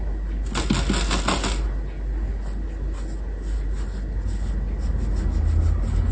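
Water brush scrubbing in a watercolour pan, a scratchy rustling for about a second near the start, then fainter scratches of the brush on the notebook paper.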